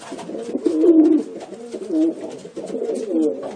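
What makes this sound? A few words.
pigeon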